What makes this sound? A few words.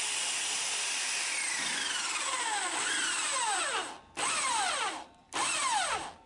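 electric drill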